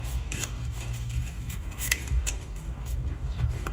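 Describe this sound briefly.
Hands handling iPhone 11 packaging: the coiled charging cable, the paper inserts and the cardboard box tray. Faint paper rustles and scattered small taps and clicks, over a low steady hum.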